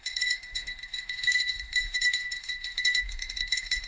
Ice cubes in a cocktail glass or pitcher
Ice cubes clinking and stirring in a glass or pitcher of juice, cocktail, beer or water; carried to a garden party or in a bar.